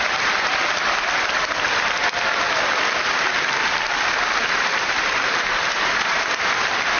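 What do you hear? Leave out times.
A large crowd applauding steadily, a dense, even clatter of many hands clapping.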